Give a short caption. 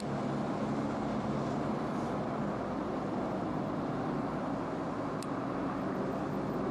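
Steady outdoor background rumble of distant engines, with a few faint clicks.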